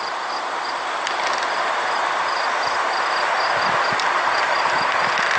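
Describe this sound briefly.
Summer insects calling.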